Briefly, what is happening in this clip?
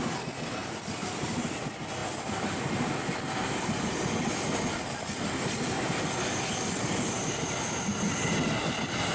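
JR 205 series electric commuter train sounding its horn.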